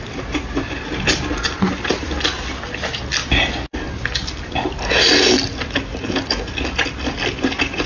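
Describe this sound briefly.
Close-miked eating of noodles and meat slices in spicy chili-oil broth: wet slurping and chewing, with three louder slurps spread through and small clicks of chopsticks.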